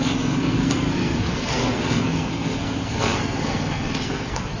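A motor vehicle engine running, a steady low hum that is strongest in the first few seconds, over outdoor traffic noise.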